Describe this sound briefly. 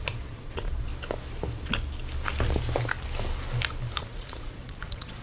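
Chocolate being bitten and chewed close to a microphone: a scatter of small wet mouth clicks and crunches, over a steady low hum.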